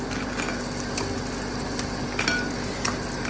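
Fried moong dal dumplings dropped one by one into thin simmering gravy in a steel pot, giving soft scattered plops and ticks over a faint steady hum.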